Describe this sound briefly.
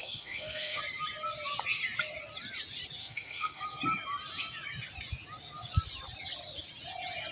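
Pond-side animal chorus.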